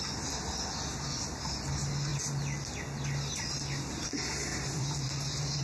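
A bird chirping: a run of short chirps, each falling in pitch, a few a second, over a low hum that cuts in and out, with a few faint clicks.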